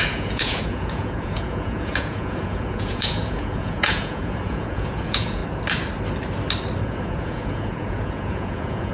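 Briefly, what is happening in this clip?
Manual tufting gun clicking with each squeeze of the handle as it drives yarn through the backing cloth.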